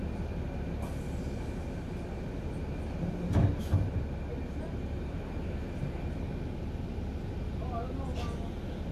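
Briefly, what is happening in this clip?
Inside a NABI 416.15 transit bus under way: a steady engine and drivetrain drone with a constant high whine and body rattles.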